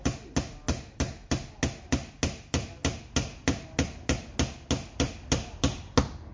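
Hammer tapping on a block of wood held on top of a blower motor's squirrel-cage fan wheel, driving the wheel down onto the motor shaft. Steady, even taps about three a second, stopping shortly before the end.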